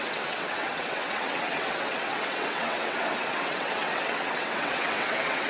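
Heavy downpour splashing onto pavement, a dense steady hiss of countless drops hitting the wet ground.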